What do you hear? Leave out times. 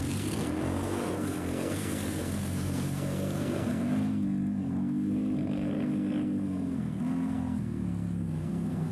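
ATV engines revving up and down again and again.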